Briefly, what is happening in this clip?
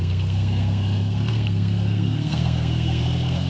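Engine of a tube-frame rock buggy running under load as it crawls over rocks and mud.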